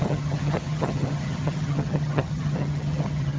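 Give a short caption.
Motorboat engine running steadily at towing speed, with rushing water, wind on the microphone and many short slaps of water against the hull.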